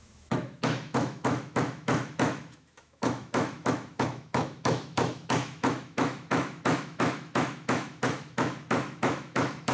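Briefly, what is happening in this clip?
Rubber mallet striking the top board of a wooden beehive box, driving its dovetail joints home.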